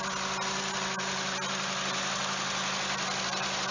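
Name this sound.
tractor engine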